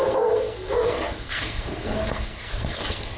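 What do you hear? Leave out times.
A young animal calling.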